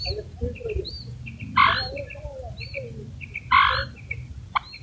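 Female common quail calling: two louder short calls about two seconds apart, over faint high chirps repeating about every half second.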